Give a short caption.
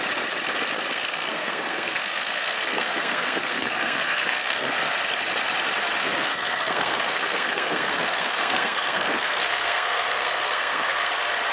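Diesel engine of a Dutra D4K-B four-wheel-drive tractor running steadily under load as it pulls a multi-furrow plough.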